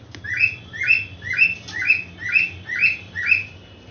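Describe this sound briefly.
A pet parrot calling over and over.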